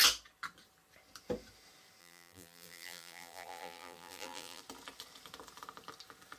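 A can of Mitsuya Cider lemon soda cracked open with a sharp pop, a knock a little over a second later, then the carbonated soda poured out, fizzing and crackling for about four seconds.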